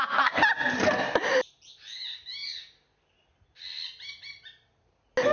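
Shrieking, very high-pitched laughter for about two seconds. Then come two short runs of high chirping squeals like a dolphin's or parrot's calls, with dead silence between them. Loud laughter and voices return near the end.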